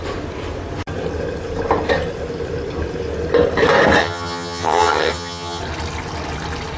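A steel plate used as a pot lid clattering as it is lifted off a cooking pot, followed by a spoon clanking against the metal pot while stirring the curry.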